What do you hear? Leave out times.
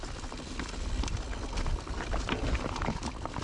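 Mountain bike rolling down a rocky trail: tyres crunching and rattling over loose stones, with frequent clicks and knocks from the bike, over a steady low rumble.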